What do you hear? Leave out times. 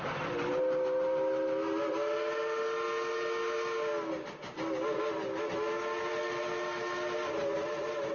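Dollywood Express No. 70, an ex-White Pass & Yukon 2-8-2 steam locomotive, sounding its chime whistle in two long blasts; the first sags in pitch as it closes.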